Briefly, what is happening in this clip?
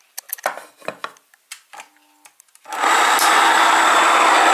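A few clicks and knocks.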